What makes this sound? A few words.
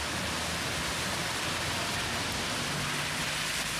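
rain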